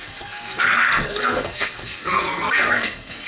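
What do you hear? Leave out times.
Puppies play-fighting with an adult Finnish Spitz.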